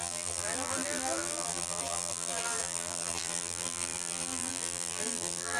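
A steady high-pitched hiss, with faint voices talking underneath.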